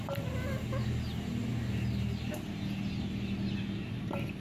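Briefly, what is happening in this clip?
Domestic hens clucking softly.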